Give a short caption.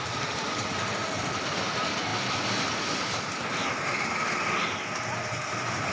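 Small steel roller coaster car running along its track: the wheels rumble on the steel rails, with a steady high whine over the rush.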